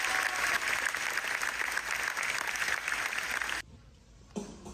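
An audience applauding, a dense patter of many hands clapping that cuts off abruptly about four seconds in.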